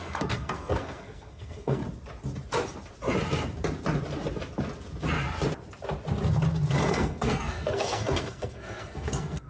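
Hand-handling noises from a wire bundle in corrugated plastic loom being pulled and pushed into place: irregular rustling and scraping with scattered clicks and knocks, loudest about six and a half seconds in.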